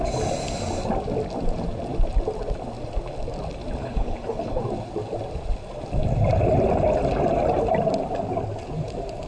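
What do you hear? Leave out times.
Scuba diver breathing through a regulator, heard underwater.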